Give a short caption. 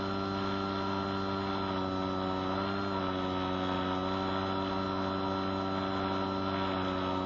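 Electric motor and propeller of an FPV model plane heard through its small onboard microphone: a faint, steady pitched drone.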